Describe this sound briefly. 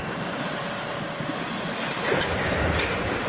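Liebherr 974 demolition excavator tearing apart the sheet steel of a double-walled oil tank with its jaws: continuous crunching, scraping and grinding of metal with short metallic squeals and clanks, over the running diesel engine and hydraulics.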